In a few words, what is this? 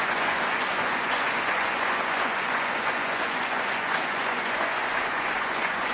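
applause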